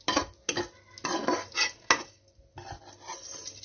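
A spatula scraping and knocking against a nonstick frying pan as stir-fried rice is tipped out into a rice cooker's inner pot: a run of irregular scrapes and clacks with a short pause a little past the middle.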